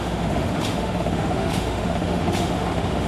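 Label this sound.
stationary engine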